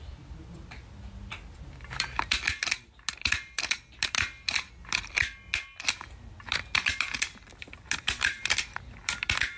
Sound effects > Human sounds and actions
For a time when you need to keep paper together.
homework, office, stapler, supplies, work